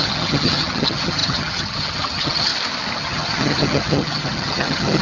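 Wind buffeting the microphone over a steady rush of water along the hull of a small sailboat sailing heeled in a fresh breeze. The buffeting grows stronger near the end.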